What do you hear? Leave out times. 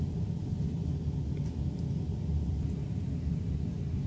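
Toy fire truck's engine sound feature playing a steady low engine rumble.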